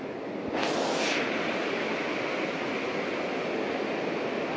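Full lake overflowing a dam spillway: a heavy, steady rush of water falling over the weir. It grows louder about a second in, with a brief hiss.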